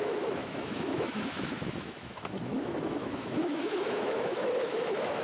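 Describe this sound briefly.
Small waves washing onto a sandy shore, with wind on the microphone. Under it runs a wavering hum that slowly rises and falls in pitch.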